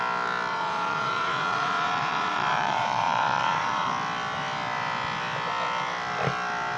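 Corded electric pet clippers running with a steady buzz while shaving a dog's belly fur. A couple of short knocks sound near the end.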